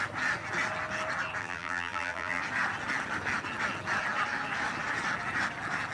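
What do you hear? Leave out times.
A large flock of runner-type domestic ducks quacking all at once, a dense clamour of many overlapping calls that never lets up.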